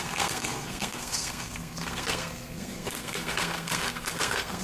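Plastic bag of shredded Parmesan cheese crinkling in the hand as it is tipped and shaken out over a bowl, in many short, irregular crackles.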